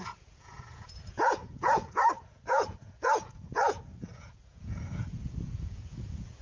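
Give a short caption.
A large dog barking in short bursts of two to five barks.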